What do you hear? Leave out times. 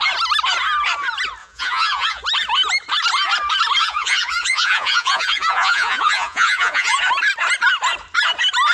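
Several dogs barking over one another at a monitor lizard they have cornered, a frantic chorus of high yaps and barks that hardly ever pauses.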